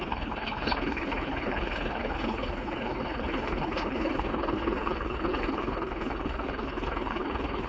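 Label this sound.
tractor engine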